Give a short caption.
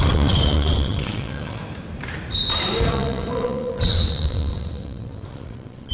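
Badminton rally in an echoing sports hall: several high squeaks from shoes on the court floor, with footfalls and a few sharp racket strikes on the shuttlecock.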